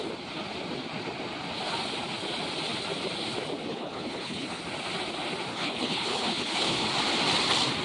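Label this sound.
ocean surf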